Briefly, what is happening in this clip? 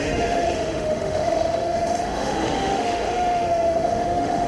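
Go-kart's motor running under way, heard from on board the kart, with its pitch rising and falling as the kart speeds up and slows through the corners.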